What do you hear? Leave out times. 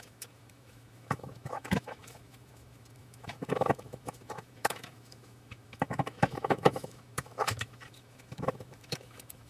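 Irregular small clicks, taps and rustles of wires, plastic relays and a screwdriver being handled while relay sockets are wired.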